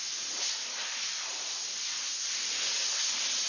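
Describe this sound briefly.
Sandpaper rubbed by hand over a carved wooden log-bench seat in quick, rhythmic back-and-forth strokes, sanding highlights into the carving.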